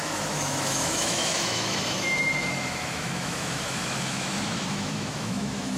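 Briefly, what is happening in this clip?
City street traffic.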